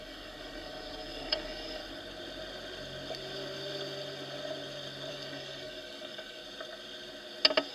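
Off-road vehicle engine running steadily at low speed. There is one sharp knock about one and a half seconds in and a quick cluster of louder knocks near the end.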